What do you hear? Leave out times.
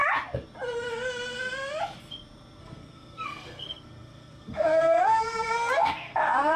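Bull terrier whining and whimpering.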